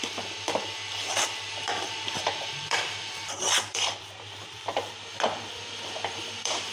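Metal spoon scraping and knocking against a metal kadhai while stirring thick cooked semolina dough, in irregular strokes about once or twice a second, over a faint low steady hum.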